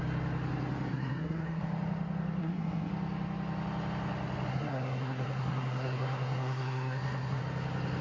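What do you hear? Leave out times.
A 2011 Blue Bird Vision school bus engine idling steadily.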